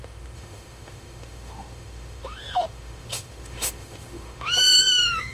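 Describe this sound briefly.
Newborn kittens squealing as the mother cat moves on top of them.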